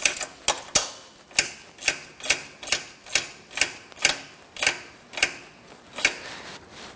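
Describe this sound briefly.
Socket ratchet clicking in quick runs of sharp ticks, with the clink of a wrench on metal, as the exhaust flange bolts of a rear catalytic converter get a final tightening.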